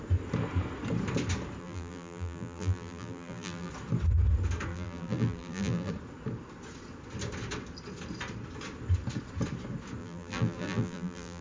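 Baby squirrels scrambling about a wire-mesh cage: scattered light clicks and scratches of claws on the wire and rustling of bedding, with a dull thump about four seconds in.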